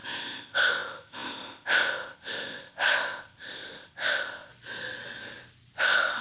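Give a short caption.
A woman breathing heavily through her mouth, out of breath after singing.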